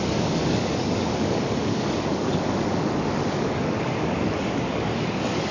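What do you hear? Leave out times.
Atlantic surf breaking and washing up the sand in a steady rush.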